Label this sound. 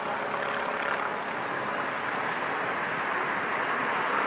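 tram horn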